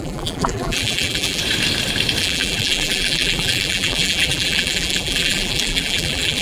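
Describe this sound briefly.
Underwater sound picked up by a diver's camera.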